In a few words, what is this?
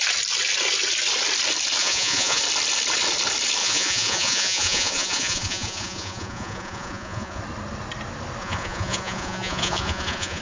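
water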